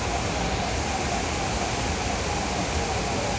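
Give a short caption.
Floodwater rushing in a strong current down a flooded street: a steady, unbroken rush of water.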